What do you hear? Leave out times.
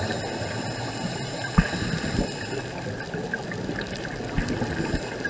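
Muffled underwater ambient noise during a scuba dive: a steady hiss and rumble with a few faint clicks.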